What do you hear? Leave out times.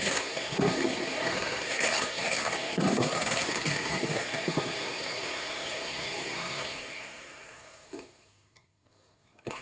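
Electric hand mixer whirring steadily as its beaters whip egg whites in a glass bowl toward soft peaks.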